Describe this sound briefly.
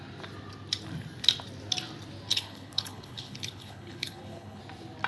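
Close-up eating sounds from a person chewing roti with chickpea curry.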